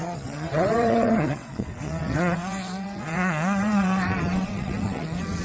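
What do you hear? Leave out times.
Motocross dirt bike engines revving hard on a dirt track, the pitch climbing and dropping again and again as the riders work through the gears.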